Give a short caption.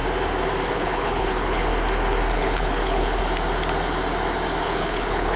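Diesel multiple unit idling at the platform: a steady engine drone with a constant hum, unchanging as the train waits to depart.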